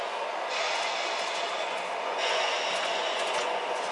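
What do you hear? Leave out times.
MTH Proto-Sound 3 O-gauge model streetcars running on the track loop, with a steady running sound of motors and wheels on the rails.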